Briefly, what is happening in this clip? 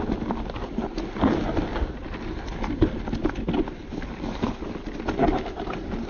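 Merida eOne-Sixty electric mountain bike ridden over rough trail: tyre noise with a continuous clatter of knocks and rattles from the bike.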